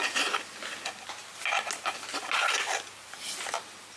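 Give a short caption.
Handling noise: plastic speaker enclosures, the sound module and its wires being picked up, rubbed and set down on a table, as irregular clicks, scrapes and rustles.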